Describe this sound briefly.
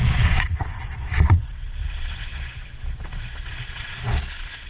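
Wind buffeting an action camera's microphone as a skier runs downhill, with skis scraping over packed snow, a low rumble and hiss.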